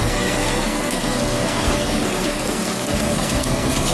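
Potato nuggets deep-frying in a wok of hot oil: a steady sizzling hiss with faint crackles. The nuggets are golden and cooked through and are being lifted out of the oil.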